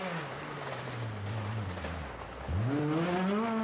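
Off-road rally buggy's engine coming off the throttle, its revs falling for about two seconds as the car slows, then revving hard and loud about two and a half seconds in as it accelerates away.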